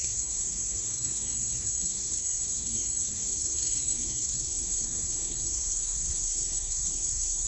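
Summer insect chorus in a grassy field: a steady, unbroken high-pitched drone.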